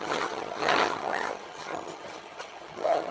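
Bags and their contents being handled and rummaged through: fabric rustling in a series of short noisy strokes.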